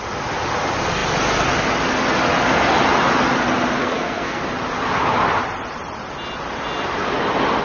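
Road traffic: cars passing by one after another, a rushing noise that swells and fades three times, then dies down near the end, leaving a low steady hum.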